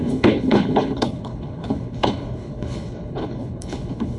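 Quick footsteps of a child running on a hard floor: sharp knocks about four a second, loudest at first, then fading to a few fainter steps as she moves away.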